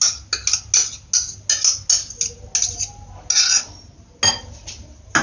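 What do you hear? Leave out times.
Metal wire whisk scraping and clicking against bowls as thick curd is worked out of a plastic bowl into a glass bowl of semolina: a quick, uneven run of scrapes and clinks.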